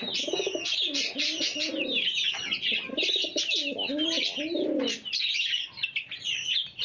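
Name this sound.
pigeon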